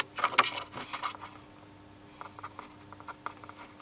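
A metal-strapped duplex power outlet picked up off the table and handled, its mounting strap and terminal screws clinking and rattling in a cluster through the first second or so. Faint pencil strokes on paper follow.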